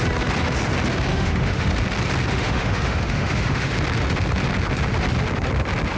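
Loud, steady rush of wind buffeting the microphone and water noise from a boat running at speed over open sea.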